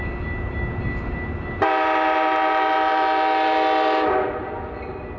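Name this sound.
train horn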